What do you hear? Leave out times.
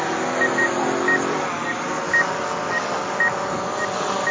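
DJI Mavic 2 Pro quadcopter's motors and low-noise propellers spinning up for takeoff.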